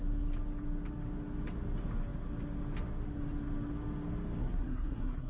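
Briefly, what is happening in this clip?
Volvo excavator's hydraulic breaker hammering into the concrete pavement, a rapid, steady pounding over the machine's engine running steadily, with scattered sharp clicks.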